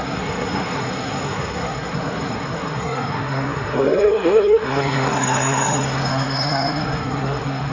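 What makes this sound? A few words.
traffic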